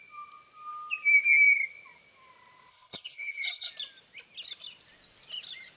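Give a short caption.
Birds calling.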